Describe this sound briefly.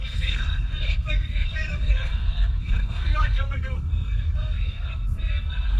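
Passengers talking over one another inside a bus, over the steady low rumble of the bus engine and road.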